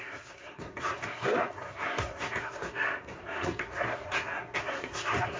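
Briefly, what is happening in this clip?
German shepherd barking aggressively in quick repeated bursts.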